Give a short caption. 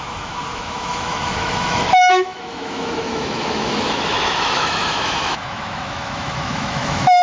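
Locomotive horns from passing trains, edited together: several short sharp blasts.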